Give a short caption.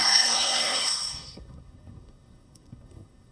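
Cordless drill running at speed against a sheet-metal van ceiling panel.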